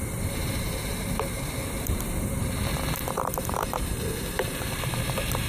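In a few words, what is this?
camera handling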